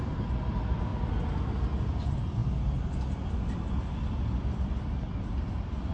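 CSX diesel freight locomotive and its string of freight cars rolling slowly down the track: a steady low rumble of engine and wheels.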